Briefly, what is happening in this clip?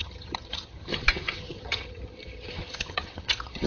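A person chewing and biting crispy fried food close to a clip-on microphone, with many sharp crisp crunches and mouth sounds.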